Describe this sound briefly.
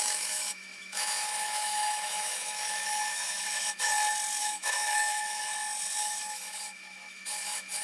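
Wood lathe running with a steady motor hum while a hand-held turning chisel cuts a spinning wooden spindle: a rough scraping hiss with rapid chatter. The cutting breaks off briefly a few times when the tool lifts away.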